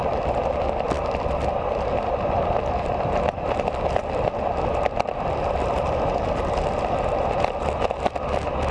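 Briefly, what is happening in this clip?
Steady wind rush and buffeting on a moving action camera's microphone during a fast road descent, with a low rumble and many small crackles throughout.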